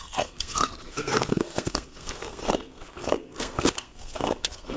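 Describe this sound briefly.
A person biting and chewing a thin sheet of frosted ice, close-miked: a dense, continuous run of brittle crunches and cracks as the ice snaps and is chewed, with a couple of louder bites.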